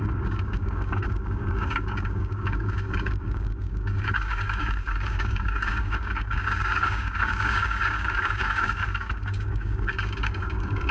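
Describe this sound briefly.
1997 Hyundai Excel SOHC rally car heard from inside the cabin, its four-cylinder engine running hard under load on a dirt stage. Steady tyre and road rumble runs underneath, with scattered short clicks through it.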